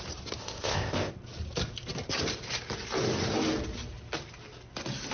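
Packing plastic, tape and cardboard being pulled off a gas stove's sheet-metal back panel: rustling and scraping with irregular clicks and knocks against the metal.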